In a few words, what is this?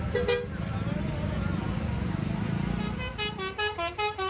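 bus horn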